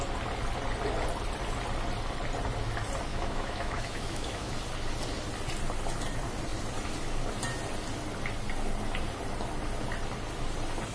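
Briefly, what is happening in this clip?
Pearl millet vada deep-frying in hot oil in a kadai, a steady sizzle with small crackles.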